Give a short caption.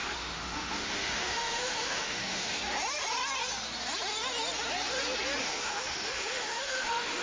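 Several radio-controlled 4x4 off-road buggies racing together, their motors whining and revving up and down in a steady overlapping din as they accelerate and brake round the track.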